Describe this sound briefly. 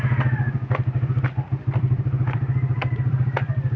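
A small engine running at a steady speed, with a fast, even putter and scattered faint clicks.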